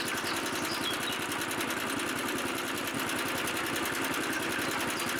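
Small DC motor running steadily, turning the can drum of a miniature toy concrete mixer.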